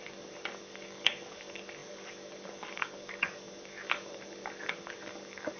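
Cat chewing and tearing at raw chicken: a run of irregular wet clicks and crunches from its teeth and the meat, the sharpest about a second in.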